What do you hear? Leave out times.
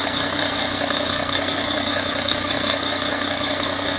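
Heavy machinery running with a steady hum.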